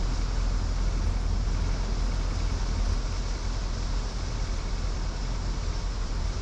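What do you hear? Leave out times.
A car driving steadily on a wet road, heard from inside: a constant low rumble of engine and road noise with tyre hiss over it.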